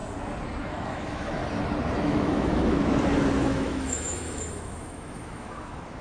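A road vehicle passing by in city traffic: its noise swells to a peak about halfway through and fades away, with a brief high squeal shortly after the peak.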